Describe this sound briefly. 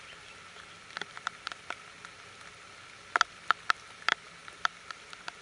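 Light rain pattering.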